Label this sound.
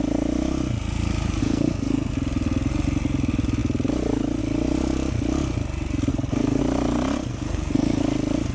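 dirt bike engine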